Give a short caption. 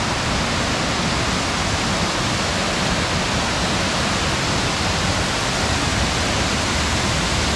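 Tall waterfall pouring into its plunge pool: a steady, unbroken rush of falling water.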